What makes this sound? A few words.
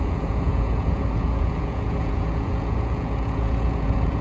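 ferry engine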